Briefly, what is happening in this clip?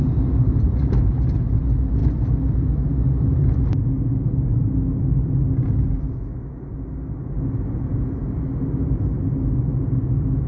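A car driving steadily on a paved road: a continuous low engine and tyre rumble with a steady hum.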